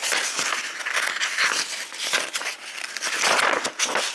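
Hands handling and opening a cardboard box: a steady run of rustling, scraping and small clicks of card, loudest about three and a half seconds in.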